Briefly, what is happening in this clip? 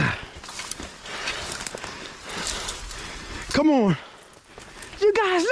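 Footsteps sloshing and rustling through wet, flooded leaf litter and brush, with light rain falling.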